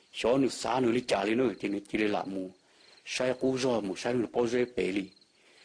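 A man narrating a story in Hmong, in two phrases with short pauses between them.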